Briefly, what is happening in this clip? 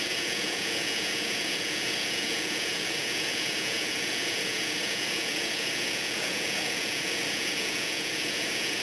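Steady running noise of woodworking shop machinery, with a few faint knocks.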